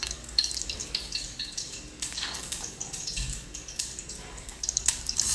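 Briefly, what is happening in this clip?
Food frying and sizzling in a pan, with frequent clicks and scrapes of a utensil stirring it. A brief pour of water into the pan opens it.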